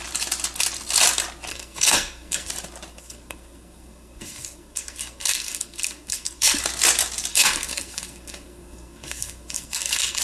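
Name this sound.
card pack wrapper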